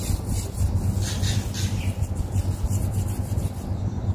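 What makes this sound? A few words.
scrubbing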